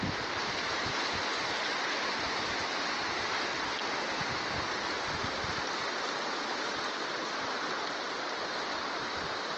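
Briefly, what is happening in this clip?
Fast, shallow mountain river rushing over a stony bed: a steady hiss of water, with a few brief low thumps.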